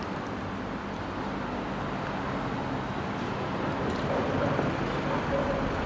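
Steady background hubbub with a traffic-like rumble, and no single event standing out.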